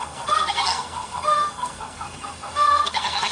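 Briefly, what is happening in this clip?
Farmyard animals calling.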